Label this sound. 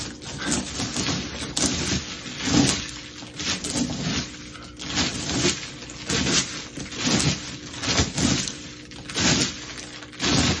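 popcorn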